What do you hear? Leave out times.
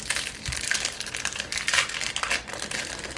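Crinkling and crackling of a sealed plastic trading-card pack wrapper as it is handled, a run of many small rustling clicks.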